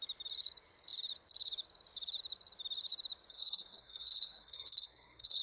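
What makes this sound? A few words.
cricket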